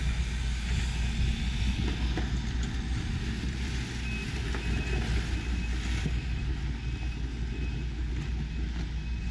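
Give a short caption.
Outdoor street ambience on a snowy sidewalk: a steady low rumble of road traffic and machinery, with footsteps crunching in packed snow.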